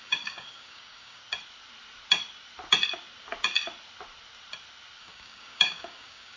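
Butter knife clinking and tapping against the plate and bread while spreading peanut butter: about fifteen sharp, briefly ringing clicks at irregular intervals, with a short pitched sound near the end.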